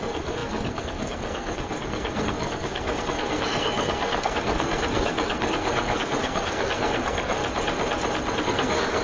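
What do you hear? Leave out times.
Manek N-2 wire nail making machine running, a loud, steady, very fast metallic clatter from its repeated nail-forming strokes.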